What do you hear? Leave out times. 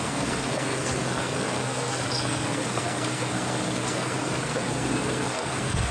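Flowing stream water, a steady rushing.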